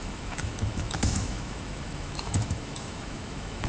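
Computer keyboard being typed on: a few irregular keystroke clicks, bunched about a second in, again a little past the middle, and once more near the end.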